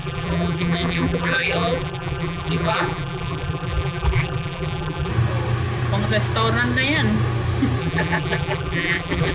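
A steady low hum throughout, with quiet speech-like voices at times, notably around one and a half, two and a half and six and a half seconds in.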